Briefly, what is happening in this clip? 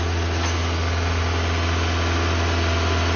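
Cook's AC 3667T band sawmill running steadily, its band blade sawing through an oak cant.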